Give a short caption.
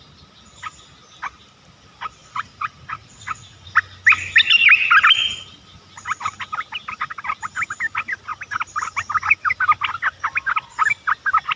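Olive-winged bulbuls chattering in long runs of rapid, harsh calls.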